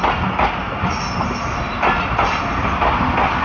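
Passenger coaches rolling slowly past on arrival, their wheels clicking over rail joints in pairs, with a brief high squeal about a second in.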